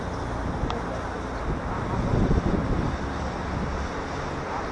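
Wind buffeting the microphone: a steady low rumble and hiss that swells in a gust about halfway through.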